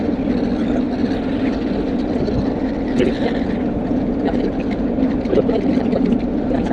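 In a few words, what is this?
ship engine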